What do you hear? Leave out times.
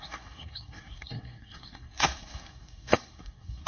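Sharp, isolated clicks or knocks at irregular intervals.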